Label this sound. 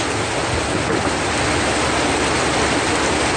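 sledgehammer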